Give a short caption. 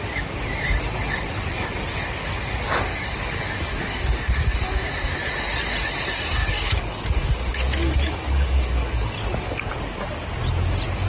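Steady drone of insects, crickets or cicadas, with faint chirps over it and irregular low rumbles of handling or wind on the microphone.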